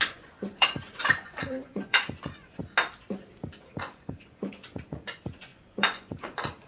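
Spoons and forks clicking and scraping on ceramic dinner plates: many short, irregular clicks, several a second.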